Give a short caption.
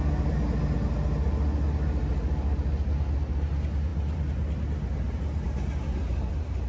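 GE ES44AC diesel locomotives passing close by at the head of an empty coal train, with a deep, steady engine drone.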